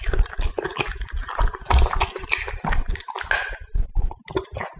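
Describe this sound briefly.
Two Italian greyhounds eating raw minced duck from stainless steel bowls: wet chewing and smacking with many irregular clicks, and occasional low bumps as their muzzles push against the metal bowls while they lick them clean.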